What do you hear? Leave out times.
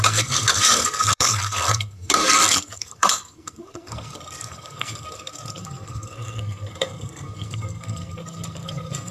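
A metal spoon clinks and scrapes in an aluminium pressure cooker while spices are stirred into the dal and pieces of drumstick are dropped in. Scattered knocks.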